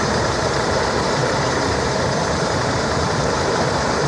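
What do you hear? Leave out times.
Car engine idling steadily.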